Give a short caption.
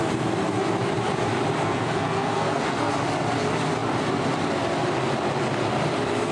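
A pack of IMCA Modified dirt-track race cars with V8 engines running hard together at racing speed, a loud, steady engine drone.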